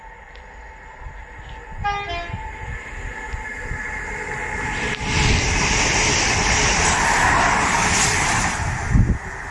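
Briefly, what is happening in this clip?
Class 170 and class 172 Turbostar diesel multiple units coupled together, approaching and passing close at speed.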